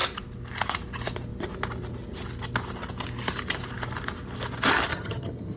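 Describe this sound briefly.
A small cardboard box being opened and handled by hand, with crinkling and tearing of its packaging.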